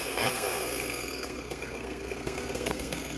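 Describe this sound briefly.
Two-stroke chainsaw running.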